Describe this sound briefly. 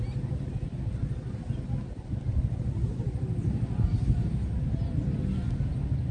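Street ambience: a steady low rumble of motor-vehicle engines, with faint voices in the background.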